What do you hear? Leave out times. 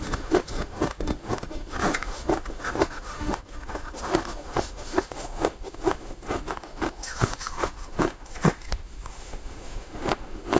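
Close-up crunching of a mouthful of shaved ice being bitten and chewed, a dense run of crisp, rapid crackles.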